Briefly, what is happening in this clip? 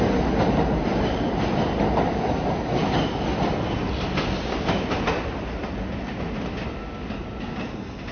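New York City subway train on the BMT Brighton Line going by, its wheels clacking over rail joints with a faint, intermittent high squeal.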